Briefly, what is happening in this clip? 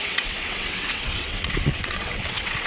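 A 2014 Giant Trance 3 mountain bike rolling along a dirt trail.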